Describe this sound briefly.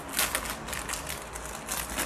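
Thin plastic film crinkling and tearing as a wrapped cheddar cheese slice is peeled open by hand. It comes in a few short bursts.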